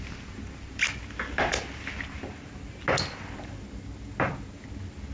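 Small bowl knocking against the plastic tray of a baby's high chair: a handful of sharp, separate knocks, the loudest about one and a half seconds in.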